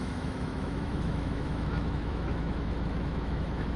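Nissan Diesel Space Runner RP city bus's diesel engine idling at a stop, heard from inside the passenger cabin as a steady low rumble with a faint hum.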